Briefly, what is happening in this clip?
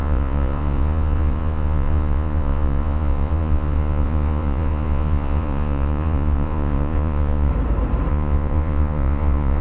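Inland motor tanker's diesel engine droning steadily as the vessel passes: a low rumble with a faint steady hum on top.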